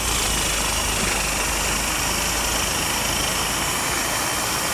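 Handheld jigsaw with a metal-cutting blade running steadily as it cuts through the metal leaf of a piano hinge.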